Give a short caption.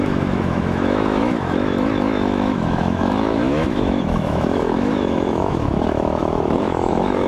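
Dirt bike engine under load on a trail ride, its revs rising and falling repeatedly as the rider works the throttle.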